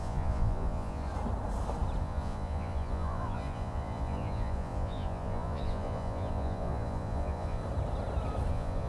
London, UK - Frosty morning dog walk
Taking the dog for a walk on a glorious crisp frosty marsh morning. The dog thinks the windjammer is a wild animal!
Greater London, England, United Kingdom, January 2022